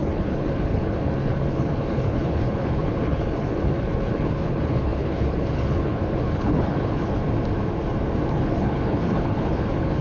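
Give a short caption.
Steady road and engine noise heard from inside a moving vehicle driving along a paved highway: a continuous low rumble of tyres and engine.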